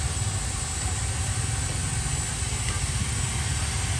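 Steady low rumble of a motor vehicle engine running, with an even haze of street noise over it.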